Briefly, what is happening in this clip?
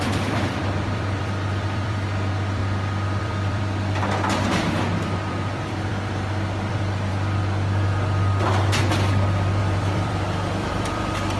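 Industrial cube ice machine running with a steady low hum, broken by a few short knocks and clatters.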